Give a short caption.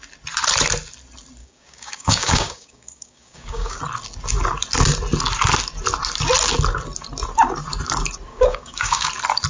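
A crinkly plastic strawberry clamshell being handled, in a string of separate crackling rustles.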